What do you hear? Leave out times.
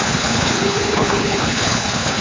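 Industrial paper guillotine cutter at work.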